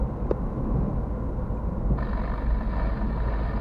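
Car cabin noise while driving, heard through a dashcam: a steady low engine and tyre rumble. About halfway through, a steady high-pitched tone joins it.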